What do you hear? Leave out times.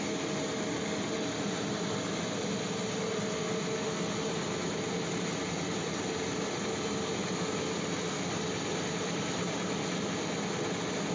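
A band sawmill runs steadily as its blade rips lengthwise through a mahogany log, a continuous loud machine noise with a steady hum.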